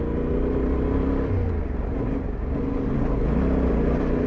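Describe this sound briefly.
Yamaha Ténéré 700's parallel-twin engine running as the bike is ridden along a dirt track, its pitch wavering up and down with the throttle over a heavy low rumble.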